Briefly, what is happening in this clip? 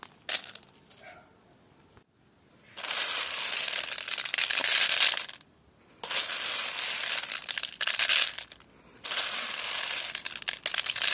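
Three long bursts of loud rustling and crackling as hazelnuts are handled and stripped from their dry leafy husks.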